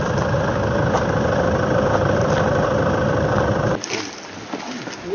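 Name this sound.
car engine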